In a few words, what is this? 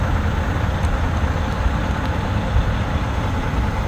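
footsteps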